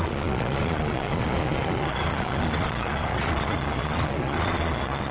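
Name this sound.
truck engine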